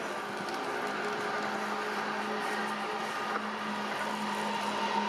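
A steady low engine hum that comes in about half a second in and slowly grows louder over a general background noise.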